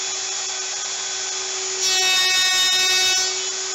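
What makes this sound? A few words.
router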